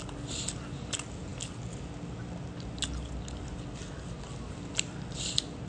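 Knife and fork clicking and scraping on a plate while cutting pancakes, with close-up chewing; sharp little clicks come every second or so, with two brief scrapes, over a steady low hum.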